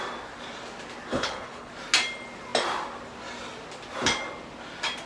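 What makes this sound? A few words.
dumbbell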